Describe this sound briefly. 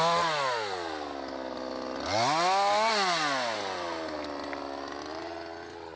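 Patriot GS142 two-stroke chainsaw cutting acacia logs: it revs up and holds full throttle through three long cuts, dropping back to idle between them.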